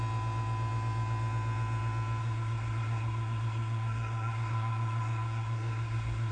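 1/2 HP dual-stage rotary vane vacuum pump kicking on and running steadily, a loud low hum with a thin steady whine above it, as it pulls the tanks down toward a raised vacuum set point.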